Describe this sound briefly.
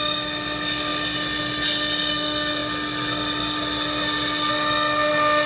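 CNC router spindle whining steadily as a small end mill cuts a profile into end-grain walnut, with the hiss of cutting and dust extraction underneath.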